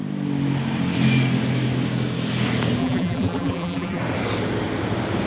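Honda automatic scooter's engine pulling away, its pitch rising over the first second or so, then running steadily with wind and road noise.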